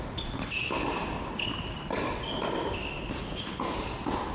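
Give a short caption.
Tennis balls being struck by rackets and bouncing on a hard court in rallies.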